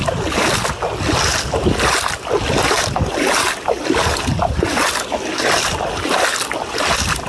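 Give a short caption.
Shallow seawater sloshing and splashing around bare feet wading over sand, in quick irregular splashes.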